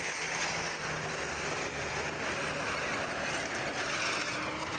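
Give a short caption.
Busy street traffic.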